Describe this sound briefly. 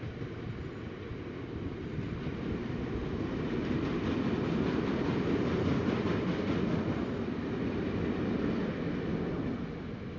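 A freight train's bogie tank wagons rolling past with a steady rumble and clatter of wheels on the rails.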